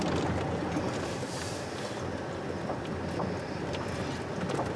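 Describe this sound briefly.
Car cabin noise while driving slowly on a gravel road.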